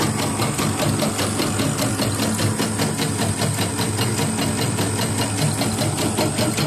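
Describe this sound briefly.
CNY E900 portable embroidery machine stitching a test design, its needle mechanism and hoop drive running in a fast, even rhythm. The machine is making stray mechanical noises that the technician has yet to trace after the repair.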